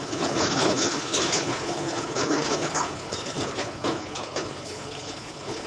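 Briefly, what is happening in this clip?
Large hydraulic crawler excavator working in hard black Jurassic rock: its diesel engine and hydraulics run steadily while the bucket scrapes and crunches through rock.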